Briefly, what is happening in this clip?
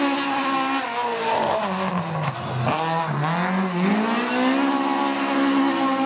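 Rally car engines revving hard at racing speed, pitch climbing and falling again and again through gear changes and lifts, with some tyre squeal.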